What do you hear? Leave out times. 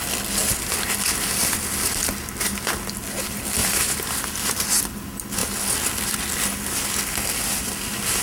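Fingers rubbing and crinkling the petals of a flower fascinator: faint, irregular soft crinkles and small ticks throughout.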